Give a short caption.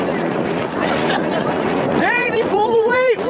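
Spectators cheering and shouting, many voices overlapping.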